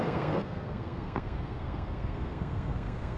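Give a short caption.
Wind buffeting the microphone.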